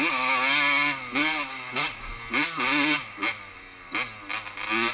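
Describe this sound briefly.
1987 Honda CR125's two-stroke single-cylinder engine revving up and down under the throttle.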